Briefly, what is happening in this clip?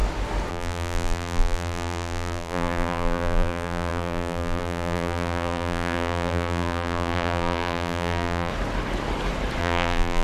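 Strong wind buffeting the microphone in gusts over the wash of the sea.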